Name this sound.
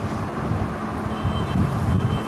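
background noise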